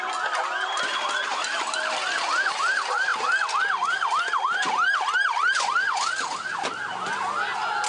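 Siren sounding in a fast yelp, about three rising-and-falling sweeps a second, with other wavering siren tones overlapping. The pattern breaks up into a slower, tangled wail near the end.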